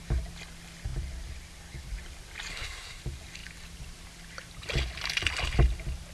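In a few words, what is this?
water lapping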